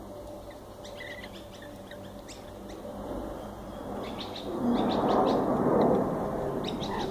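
Short, high bird chirps and squeaks, scattered and irregular. About four and a half seconds in, a broad low rushing noise swells up and becomes the loudest sound.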